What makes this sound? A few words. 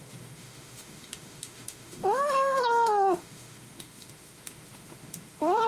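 cat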